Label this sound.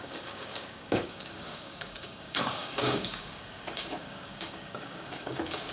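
handling clicks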